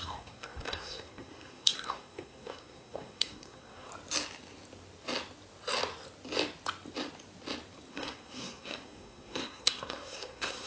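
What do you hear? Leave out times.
A person eating pork sekuwa and raw cucumber, chewing and biting with many irregular crunches and sharp mouth clicks.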